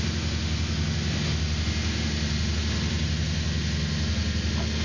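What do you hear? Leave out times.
Motorboat engine running steadily under way: a loud, even, low drone with a constant hiss above it.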